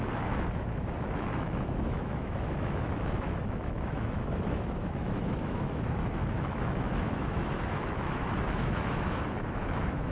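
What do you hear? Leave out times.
Wind buffeting the microphone of a camera on a moving bike, a steady, loud rush of noise with no engine tone.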